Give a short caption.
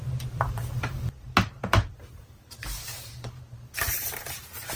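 Handling sounds of an unboxing: scattered clicks and taps with stretches of rustling and scraping as a tablet, its cardboard box and a small plastic power adapter are picked up and set down.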